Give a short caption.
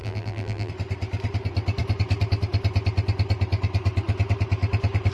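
Honda CG 125's single-cylinder four-stroke engine idling steadily through an aftermarket Iranian (Shirazi) silencer.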